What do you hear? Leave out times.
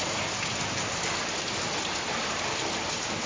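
Light, slackening rain: a soft, steady patter of drops.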